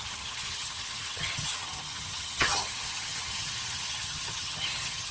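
Chopped okra and onion sizzling in a kadhai over a wood fire while a ladle stirs them. Now and then there is a short scrape of the ladle against the pan, the clearest about halfway through. The vegetables are at the bhuna stage, being fried with their spices.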